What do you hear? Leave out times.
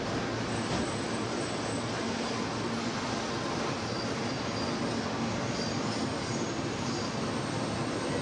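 Freight train of autorack cars rolling steadily past on curved track: a continuous rumble and clatter of steel wheels on rail. Thin, high flange squeals from the wheels come and go on the curve.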